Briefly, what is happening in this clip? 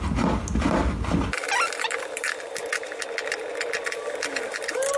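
Screwdriver undoing the screws of a hoverboard's plastic shell: faint, irregular small clicks and ticks of metal on screw heads and plastic.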